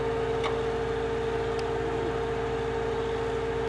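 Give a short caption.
Truck-mounted borewell drilling rig running steadily while it drills, its engine holding a constant pitch.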